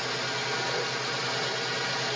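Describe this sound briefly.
Metal lathe running with a steady, unbroken machine hum from its motor and spindle drive.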